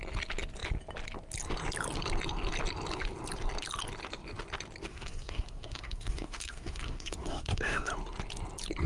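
Close-miked wet chewing and slurping of cheesy spaghetti bolognese, with many short mouth clicks.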